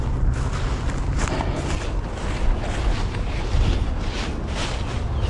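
Footsteps of a person walking through dry field grass, soft regular strides over a steady low rumble.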